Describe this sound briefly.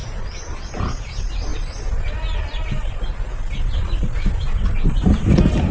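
Pigs in a farrowing pen.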